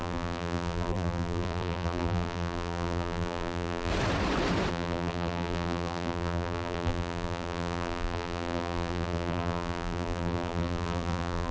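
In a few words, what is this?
ocean waves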